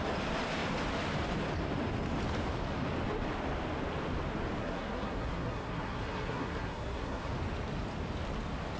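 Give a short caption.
Rushing, churning whitewater of a river rapids ride heard from inside the raft, a steady noisy wash with wind on the microphone.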